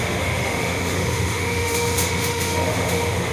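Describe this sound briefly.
Steady mechanical drone: a strong low hum with a couple of thin, steady whining tones above it, running without a break, with a few faint ticks.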